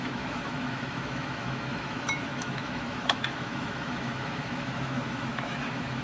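Chopsticks and a metal spoon clicking lightly against a ceramic bowl while shrimp are turned in a flour coating: a few clicks a little past two seconds in, the sharpest at about three seconds. Under them, a steady mechanical hum from a kitchen appliance runs on.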